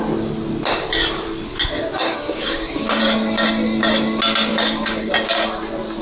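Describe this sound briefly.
Food sizzling on a hot pan while a metal spatula stirs and scrapes it, with frequent sharp clacks of metal on metal.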